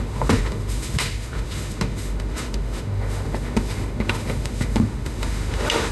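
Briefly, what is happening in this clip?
Irregular light clicks and knocks as hands handle the black plastic underside of a Sony Vaio laptop, with a few louder knocks, over a low steady hum.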